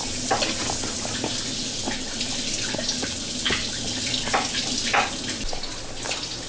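Dog chewing and gnawing a bully stick close up: wet chewing with irregular clicks, over a steady low hum that stops about five seconds in.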